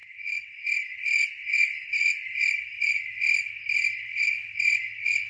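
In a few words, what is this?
cricket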